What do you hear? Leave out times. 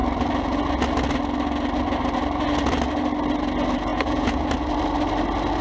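Royal Enfield Himalayan's single-cylinder engine running steadily on the move, with road and wind noise, heard from a camera mounted on the bike.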